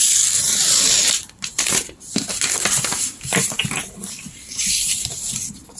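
Sheets of craft paper torn and handled by hand: one long rasping tear, scattered crinkles and rustles, then a second shorter rasp near the end.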